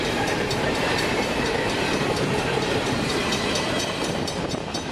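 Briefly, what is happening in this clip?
Double-stack intermodal freight train's last cars rolling past and away.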